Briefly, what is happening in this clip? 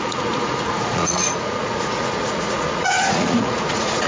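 Steady hum of bench equipment with a faint constant whine. Over it come a few short clicks and clatters of small tools and phone parts being handled and set down.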